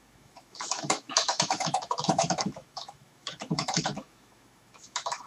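Computer keyboard typing in three bursts of keystrokes with short pauses between them: a longer run about half a second in, a short one around the middle, and another near the end.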